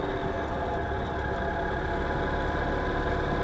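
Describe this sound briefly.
Ural Retro sidecar motorcycle's flat-twin engine running steadily under way, with road and wind noise.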